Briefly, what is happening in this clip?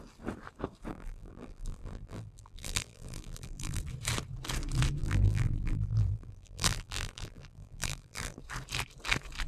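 Dry, crisp soap shavings and cut soap pieces crushed and crumbled between the fingers.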